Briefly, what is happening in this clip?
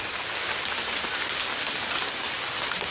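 Steady rain falling.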